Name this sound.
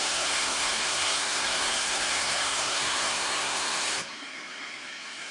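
steam locomotive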